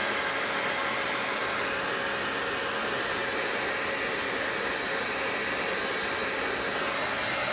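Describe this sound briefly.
Electric hot-air blower running steadily at full power as a resistive load on a 4000 W inverter fed by a 12 V lithium battery.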